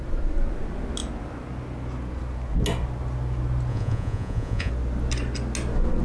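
An Allen key clicking and tapping in the bolt heads and against the brass pump head as the short bottom bolts are worked loose: a few scattered sharp metallic clicks, the sharpest about two and a half seconds in, over a faint low hum.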